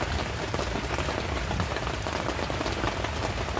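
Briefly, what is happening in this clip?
Steady rain falling.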